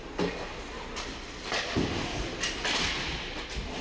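Ice hockey play up close: skate blades scraping the ice under several sharp knocks of sticks, puck and boards, the loudest about two seconds in.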